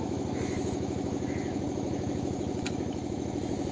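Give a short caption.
An engine running steadily at an even idle, a constant low hum that does not change in speed or level, with a few faint high chirps over it.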